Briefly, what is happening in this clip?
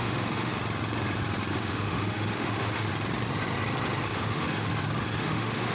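Motorcycle engine running as it rides downhill on a rough dirt ghat road, under a steady rushing noise.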